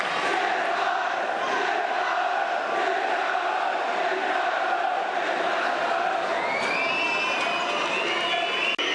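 Football stadium crowd cheering and chanting after a penalty goal in a shootout. High, shrill whistling rises over the crowd about six and a half seconds in.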